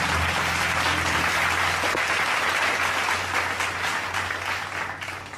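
Thin plastic bag crinkling and rustling as it is handled, fading toward the end, with one sharp click about two seconds in.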